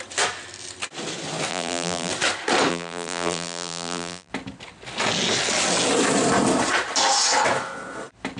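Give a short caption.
Skateboard wheels rolling over rough concrete, with sharp clacks of the board popping and landing. The sound breaks off and starts again abruptly a few times.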